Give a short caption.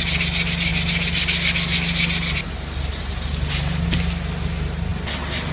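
Hand sanding of body filler on a cracked plastic car bumper: quick back-and-forth rasping strokes of abrasive paper.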